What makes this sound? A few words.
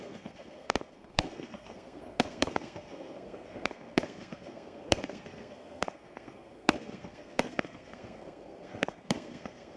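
firework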